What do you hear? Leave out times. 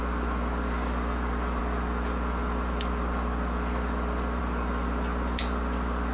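Pineapple rings being laid into a cast iron skillet of melted butter and brown sugar: a handful of faint, scattered clicks and soft squishes over a steady low background hum.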